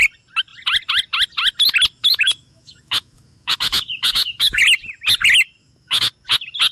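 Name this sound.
bulbul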